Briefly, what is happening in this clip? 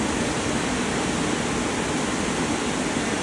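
WashTec gantry car wash's dryer blowers running, a steady rush of air blasting over the car in the drying phase.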